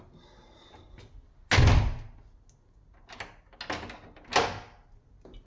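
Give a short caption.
A door shut with a loud thud.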